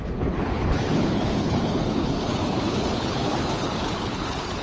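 Steady rushing noise of wind on the microphone mixed with surf washing onto the beach, with no other distinct event.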